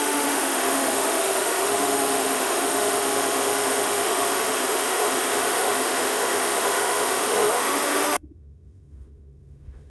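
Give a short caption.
DeWalt battery-powered chainsaw running and cutting into a large log.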